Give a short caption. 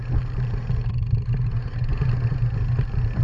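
Small off-road vehicle engine running steadily at a low, even pace, with frequent knocks and rattles as it rides over rough dirt trail.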